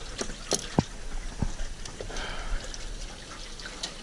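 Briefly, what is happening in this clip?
Water trickling and splashing, with scattered knocks and clatter on the aluminium boat, as a caught fish is put into the live well.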